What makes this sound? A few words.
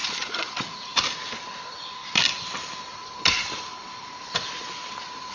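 impacts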